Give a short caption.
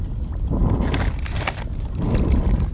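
Shallow seawater splashing and sloshing around the feet and hands of a wading angler landing a small hooked fish, with a steady low rumble underneath.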